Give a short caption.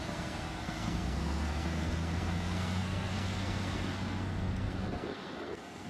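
Heavy diesel earthmoving machinery running under load: a deep engine drone that shifts in pitch as it works.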